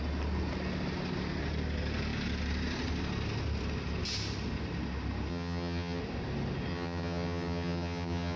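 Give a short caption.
Steady wind rush and rumble on the microphone of a bicycle being ridden along a paved sidewalk.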